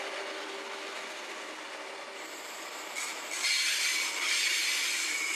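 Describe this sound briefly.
Renfe Class 450 double-deck electric multiple unit pulling out and rolling past at low speed.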